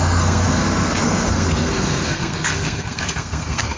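A low steady rumble that fades away a little past halfway, with a few scattered light clicks.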